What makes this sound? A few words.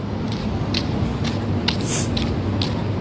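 footsteps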